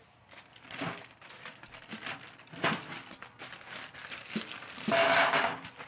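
Plastic bags being handled and crinkled in irregular rustles, loudest about five seconds in.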